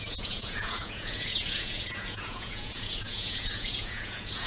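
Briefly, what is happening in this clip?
Riverside outdoor ambience.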